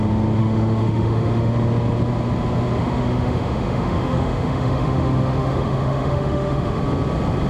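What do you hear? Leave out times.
Motorcycle riding at speed, its engine running under a heavy rush of wind on the onboard microphone. The engine note shifts in pitch several times.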